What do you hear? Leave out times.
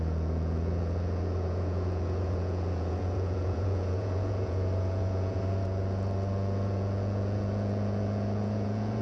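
Glastron 1700 runabout's engine running under way.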